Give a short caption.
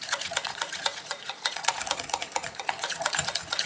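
Wire whisk beating unsalted butter in a glass bowl.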